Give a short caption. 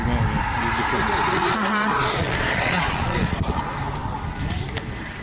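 Background voices of people on a beach promenade.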